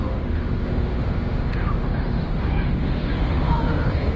walking on the Road, Traffic Sound, Very many people traveling to the park direction
Please turn up the volume a little. Binaural recordings, Sony PCM D100+ Soundman OKM II